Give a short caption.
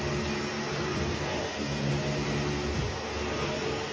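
Dyson Ball upright vacuum cleaner running over carpet with a steady motor hum. The hum dips briefly a few times as it is pushed back and forth.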